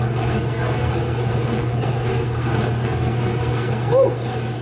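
Porridge being spooned from a stainless-steel pot onto a plate with a metal slotted spoon, over a steady low hum. About four seconds in there is one short squeak that rises and falls in pitch.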